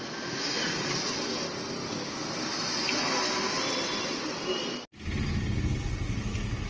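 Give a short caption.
Steady street and traffic background noise.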